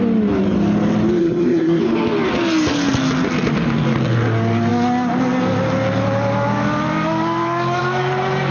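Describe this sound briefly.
Racing car engines running hard on a circuit, several at once, their notes climbing in steps as they rev up through the gears.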